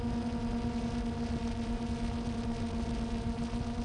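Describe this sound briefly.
Quadcopter drone's motors and propellers whining at one steady pitch, heard from the drone itself, with wind rumble on the microphone underneath.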